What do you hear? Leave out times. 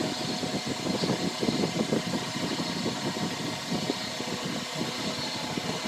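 Wooden strips and plastic pipe parts being handled and fitted together by hand.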